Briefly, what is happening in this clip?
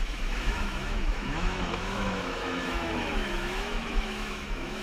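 Kawasaki JS550 stand-up jet ski's two-stroke twin engine running under way, its pitch wavering up and down continually with the throttle.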